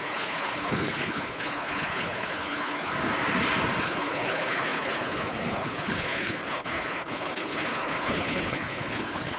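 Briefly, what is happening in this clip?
Jet airliner engines running at low taxi power: a steady whine and rush that holds at about the same level throughout.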